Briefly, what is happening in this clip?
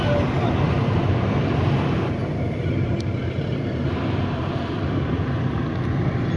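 Steady engine and road noise heard from inside a car moving through busy city traffic.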